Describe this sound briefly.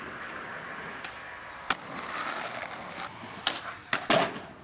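Skateboard wheels rolling over concrete, broken by several sharp clacks of the board striking and landing.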